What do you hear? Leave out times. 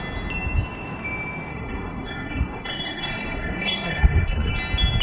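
Tubular wind chimes ringing in a gusty wind.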